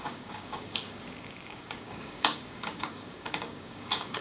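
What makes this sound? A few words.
screwdriver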